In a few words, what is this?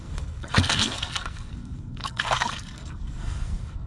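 fish splash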